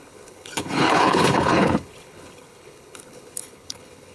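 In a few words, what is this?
handling noise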